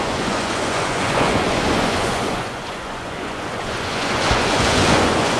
2004.06.08, killiney/seaside, 10.00 morning
Dublin, Ireland